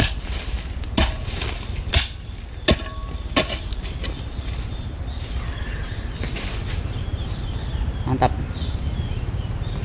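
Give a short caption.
Hoe blade chopping into dry, stony soil to dig planting holes.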